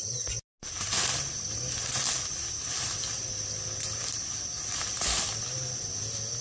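Steady high-pitched drone of insects, with a few scattered sharp knocks and rustles. The loudest knock comes about five seconds in. The sound cuts out completely for a moment about half a second in.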